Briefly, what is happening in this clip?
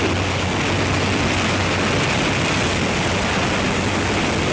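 Rushing wind and the steady drone of a jump plane's engine and propeller heard at its open door in flight.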